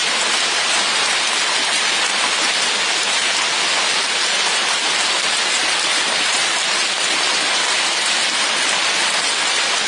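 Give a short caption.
Heavy rain pouring steadily onto standing water and wet ground.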